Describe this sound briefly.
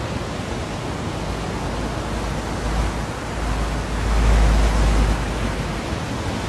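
Sea waves breaking and washing onto a sandy beach, with wind, as a steady rush of noise.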